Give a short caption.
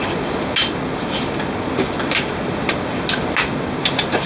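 Plastic clicks and knocks from the HP G60 laptop's case being handled and pried apart.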